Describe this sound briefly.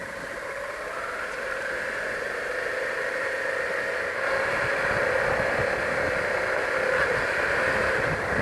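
Motorcycle engine running while riding a dirt road.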